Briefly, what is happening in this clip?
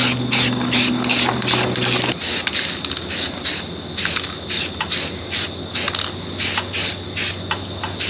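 Aerosol spray can of Rust-Oleum trim and bumper paint hissing out in many short bursts in quick succession as window trim is painted.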